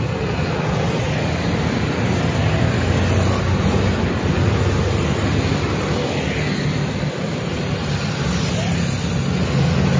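Steady road traffic passing close by: mostly motor scooters and motorcycles, their small engines and tyres running past one after another, with a car among them.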